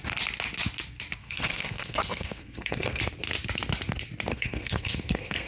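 Packaging crinkling and tearing in quick, irregular crackles as a small part is taken out of its pack.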